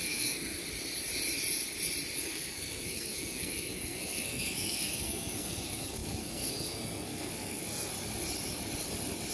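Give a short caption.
Boeing 737-400 freighter's CFM56 turbofan engines running at taxi power, with a steady high whine.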